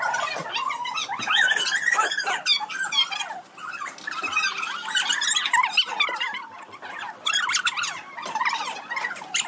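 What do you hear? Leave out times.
Children's voices talking and calling out in the background, with no clear words.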